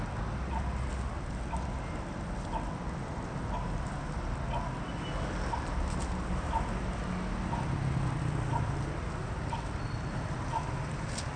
LA BAIGNOIRE DES AGITÉS/Athen's street pulse code
Athina, Greece